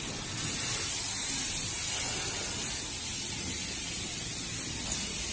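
A steady, even hiss with no rhythm or distinct events, bright and high.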